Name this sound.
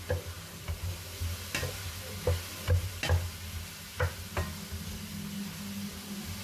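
frying pan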